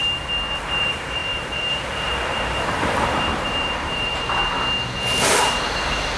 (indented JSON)
{
  "title": "Da'an District, Taipei - The entrance to the park",
  "date": "2012-02-06 11:30:00",
  "description": "Across the garage noise, traffic noise, Sony ECM-MS907, Sony Hi-MD MZ-RH1",
  "latitude": "25.02",
  "longitude": "121.55",
  "altitude": "24",
  "timezone": "Asia/Taipei"
}